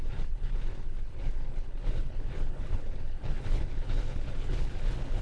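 Car driving in heavy rain, heard from inside the cabin: a loud, steady low rumble of the car on the wet road with a wash of rain noise and irregular surges over it.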